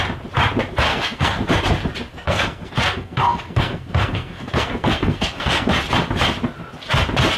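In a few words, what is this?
punching dummy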